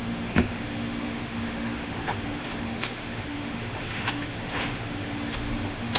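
Cooked crab being eaten by hand: a handful of short sharp clicks and cracks of shell being broken and picked apart, the loudest about half a second in, with soft sucking and chewing of the meat, over a steady low hum.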